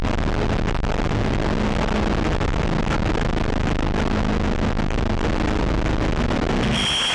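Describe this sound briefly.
Blaring, heavily distorted noise at full level.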